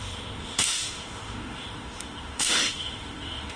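Airsoft pistol fired twice, two sharp cracks a little under two seconds apart.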